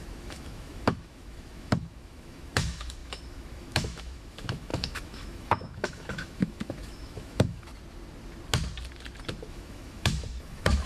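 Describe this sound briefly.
A hatchet striking the ground and sticks.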